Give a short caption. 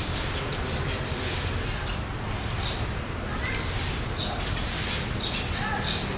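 A cat chewing crunchy food pieces from a plastic plate.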